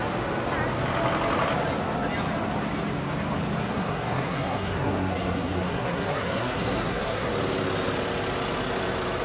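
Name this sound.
street traffic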